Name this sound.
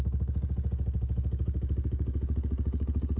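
motorcycle engine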